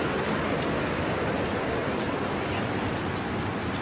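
Steady rushing of a river and waterfall swollen by heavy rain, an even wash of water noise with no pauses.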